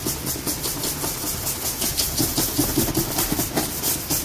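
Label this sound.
paintbrush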